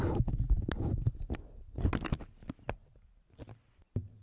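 Handling noise: rustling and a run of sharp clicks and knocks, loudest in the first second, with another cluster of clicks about two seconds in and a single knock near the end, as the camera is held and moved close to the body.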